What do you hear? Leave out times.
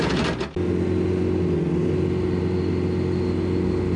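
Diesel engine of a Caterpillar hydraulic excavator loading a dump truck, running steadily with its pitch dipping briefly a few times as it works.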